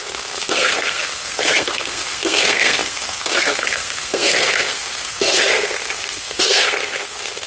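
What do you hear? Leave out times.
Small river clams being stir-fried in a large flat metal pan.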